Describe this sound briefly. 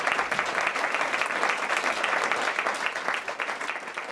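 Audience applauding.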